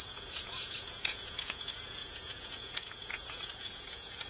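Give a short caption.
Steady, shrill insect chorus: a continuous high-pitched drone that eases slightly now and then.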